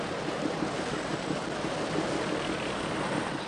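A river tug's engine running steadily as it pushes a barge, over the rush of churning water.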